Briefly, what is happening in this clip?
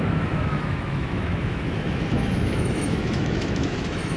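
Airbus A321neo jet engines running as the airliner rolls along the runway: a steady, loud jet rumble.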